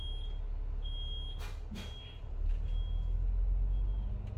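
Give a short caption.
Double-decker bus's engine running with a steady low rumble, heard from the upper deck.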